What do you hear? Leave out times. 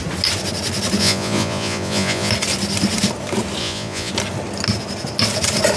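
Wooden rolling pin rolling out paratha dough on a floured cutting board.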